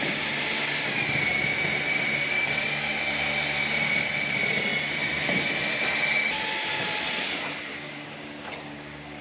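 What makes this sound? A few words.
paddle mixer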